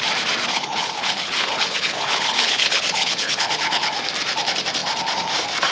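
Cloth rag rubbing stain into a red oak board: a steady scratchy rubbing hiss with a faint back-and-forth rhythm of strokes.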